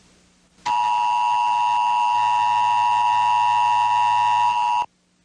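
Emergency Broadcast System attention signal from a television: a loud, steady two-tone beep that starts about half a second in, holds for about four seconds and cuts off abruptly.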